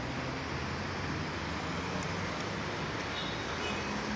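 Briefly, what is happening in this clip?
Steady city street traffic noise.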